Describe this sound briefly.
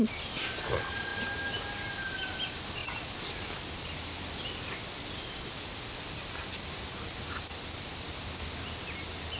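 Dogs play-wrestling.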